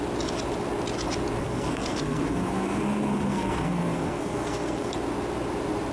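Carving knife slicing small chips from a wood carving, a few faint sharp clicks over a steady hum. A vehicle passes, its engine rising then falling in pitch from about two to four seconds in, the loudest sound.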